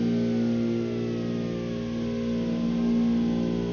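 Brushless motors and propellers of an iFlight Chimera 4 FPV quadcopter whining in flight, picked up by its onboard camera: a steady hum with higher tones that slowly slide down and then rise again near the end.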